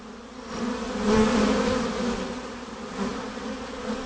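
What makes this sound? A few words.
honey bee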